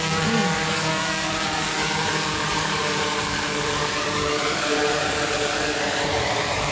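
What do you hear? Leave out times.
Small 3D-printed quadcopter hovering: its four electric motors and propellers give a loud, steady whine of several tones together.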